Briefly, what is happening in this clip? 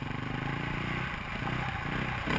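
KTM dirt bike engine running, its pitch rising and falling repeatedly as the throttle is opened and closed over a rough trail, under a steady rushing noise.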